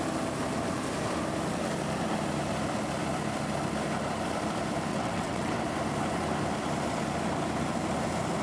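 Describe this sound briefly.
High-pressure water jet from a hose blasting mud off a Cat D9 bulldozer's steel tracks: a steady, unbroken spray hiss and splatter, with an engine running steadily underneath.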